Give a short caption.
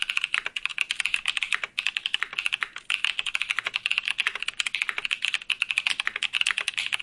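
Continuous typing on a Volcano660 mechanical keyboard fitted with lubed Paco switches in a brass plate, ePBT Kuro Shiro PBT keycaps and no sound dampening: a dense run of crisp keystroke clacks with a few short pauses.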